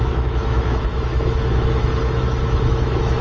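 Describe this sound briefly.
Truck cab interior at highway speed: a steady low engine drone and road noise, with a thin steady whine above it.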